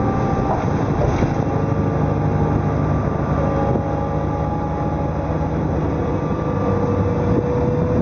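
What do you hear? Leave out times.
City bus in motion, heard from inside the passenger cabin.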